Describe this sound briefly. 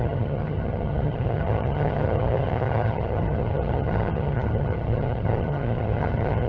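Steady running noise of a JR 681 series limited express electric train heard from inside a passenger car: a continuous rumble of wheels on rail with a faint steady hum over it.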